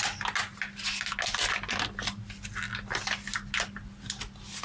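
Irregular crinkling and rustling, like paper or a plastic wrapper being handled, over a faint steady hum.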